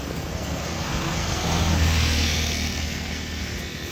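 Road traffic: a passing motor vehicle, most likely a motorcycle, its engine swelling about two seconds in and then fading.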